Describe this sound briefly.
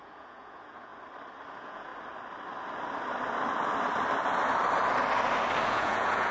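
Road vehicles passing.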